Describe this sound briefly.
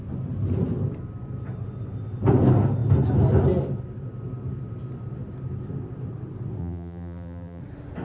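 Montgomery traction elevator cab running with a steady low hum, heard from inside the cab.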